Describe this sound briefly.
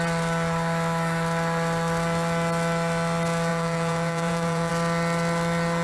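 Bixler 2 RC glider's brushless electric motor and pusher propeller whining steadily at constant throttle, heard up close from the plane's onboard camera.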